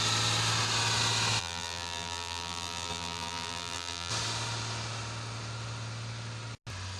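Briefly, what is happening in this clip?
Laden truck's engine and tyres as it drives past on the road.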